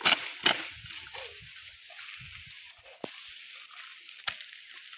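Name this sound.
animal call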